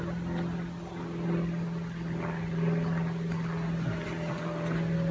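Engine droning steadily at one low, unchanging pitch.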